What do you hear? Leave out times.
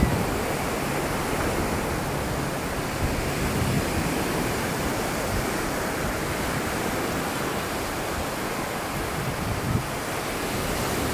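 Sea surf washing onto a sandy beach, a steady rush of noise, with gusts of wind buffeting the microphone now and then.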